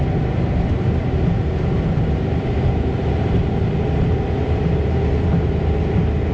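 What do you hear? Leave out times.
Steady road and engine noise of a car cruising on a highway, heard from inside the cabin, with a faint wavering hum over the rumble.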